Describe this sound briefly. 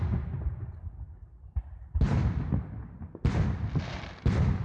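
Fireworks display.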